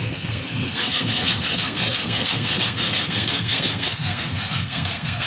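Hand saw cutting a piece of wood clamped in a bench vise, in quick, even back-and-forth strokes that start about half a second in.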